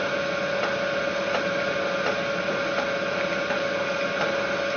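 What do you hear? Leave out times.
A small machine running steadily: a constant whirr with a held hum and faint, rapid ticking throughout.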